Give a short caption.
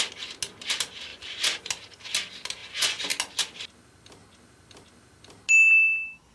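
Small magnetic balls clicking as they snap together one by one.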